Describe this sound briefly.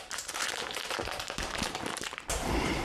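Crinkling and rustling from handling, with small clicks and knocks.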